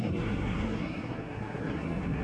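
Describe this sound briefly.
Steady wind rush buffeting the microphone over the running noise of a moving vehicle, with a faint steady whine held throughout.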